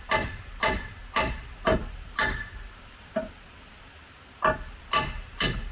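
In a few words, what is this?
tool strikes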